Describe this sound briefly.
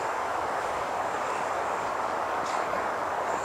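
Steady outdoor rushing noise, with faint high-pitched tones coming and going.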